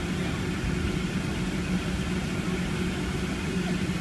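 Boeing 757-200's engines at low taxi power, heard inside the cabin as a steady low rumble with a drone underneath, while the airliner taxis.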